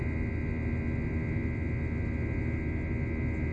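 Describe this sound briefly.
Boeing 737-800 cabin noise in the climb after takeoff: the CFM56-7B turbofan engines running at climb power as a loud, steady low drone with several steady whining tones, heard from a window seat beside the engine.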